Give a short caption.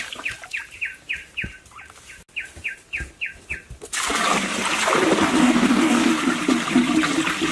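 Water poured from bamboo tubes gushing and splashing into a small pool, in two long pours.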